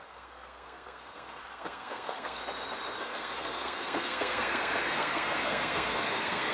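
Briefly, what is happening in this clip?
A steam-hauled passenger train, the C58 steam locomotive and its KiHa 141 series coaches, passing close by on the rails.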